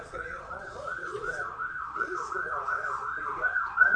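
Emergency vehicle siren in a fast up-and-down yelp, about three to four sweeps a second, slowly growing louder.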